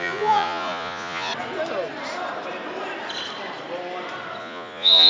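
Basketball game sound in a gym: scattered voices of players and spectators, with a basketball bouncing on the hardwood floor. About five seconds in, a sudden louder burst cuts in, led by a short high tone.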